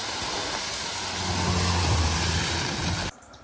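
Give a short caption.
A Mini hatchback driving through a flooded ford, its bow wave making a steady rush of splashing water over the engine's low hum. The sound grows louder as the car comes closer.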